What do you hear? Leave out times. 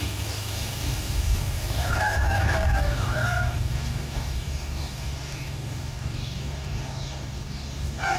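Chickens clucking and calling in three bouts.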